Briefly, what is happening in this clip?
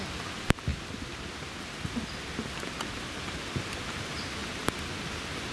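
Steady rain pattering on forest leaves, an even hiss. A few sharp single ticks stand out.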